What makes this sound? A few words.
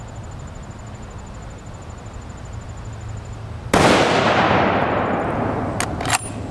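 rifle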